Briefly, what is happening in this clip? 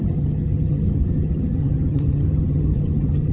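Steady low rumble of an Airbus A320's engines and airflow heard from inside the cabin in flight.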